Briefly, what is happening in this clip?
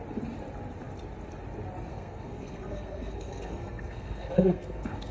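Running tap water trickling and splashing as a man washes his face with cupped hands.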